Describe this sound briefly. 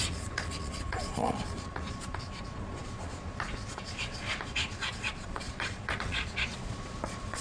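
Chalk writing on a chalkboard: a faint, irregular run of quick taps and short scratchy strokes as words and an equation are chalked up.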